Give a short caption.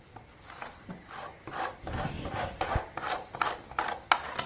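Pie dough being rubbed against the metal face of a hand-held box grater.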